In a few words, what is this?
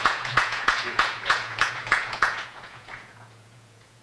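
applause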